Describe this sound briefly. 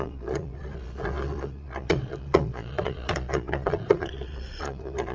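Steel wrench and cable nut clinking and scraping against a mower deck's cable bracket as the nut is worked loose.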